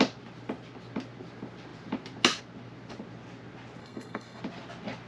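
Hand screwdriver turning screws out of a ceiling cover plate: scattered small clicks and scrapes, with two sharper clicks, one just after the start and one about two and a half seconds in.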